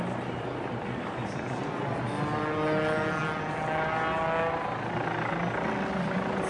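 Race plane's six-cylinder Lycoming engine and propeller buzzing as it flies low and fast. Near the end it passes close by and its pitch drops sharply as it goes past. A steady low drone runs underneath.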